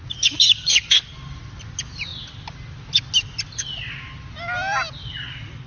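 Loud sharp crunching clicks as a macaque bites into a crisp fruit: a quick cluster in the first second and four more about three seconds in. Short falling whistle-like calls and one brief wavering squeal come in between.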